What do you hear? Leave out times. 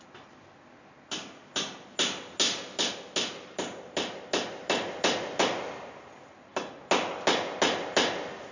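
Hand hammer striking an overhead fascia board as it is fixed in place: two single blows.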